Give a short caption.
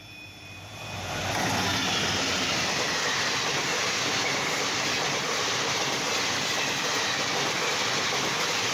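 Passenger train of ICF coaches passing close by at speed.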